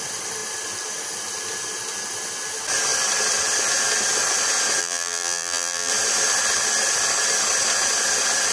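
KitchenAid Heavy Duty bowl-lift stand mixer running at low speed, its motor giving a steady whir as the flat beater creams butter and sugar in the steel bowl. The whir gets louder about two and a half seconds in.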